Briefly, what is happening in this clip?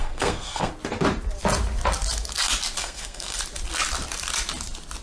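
Foil wrapper of a football trading-card pack being crinkled and torn open by hand, an irregular run of crackles.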